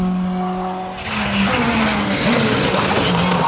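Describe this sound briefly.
Škoda Fabia Rally2 rally cars driving a stage at speed, heard in several short clips in a row: engines revving up and dropping back through quick gear changes, with a few sharp cracks from the exhaust.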